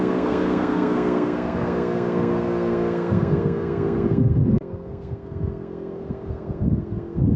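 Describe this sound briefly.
E57 electromechanical civil-defence siren sounding a steady chord of several tones, its pitch sinking slowly as it winds down. Its rain canopy is rusted through with a hole.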